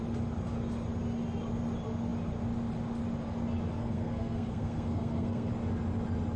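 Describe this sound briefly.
Cabin running noise of a Metro Cammell 'MLR' electric multiple unit train under way.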